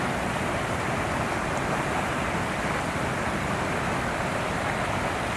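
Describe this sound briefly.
Steady, even rushing background noise with no distinct events in it.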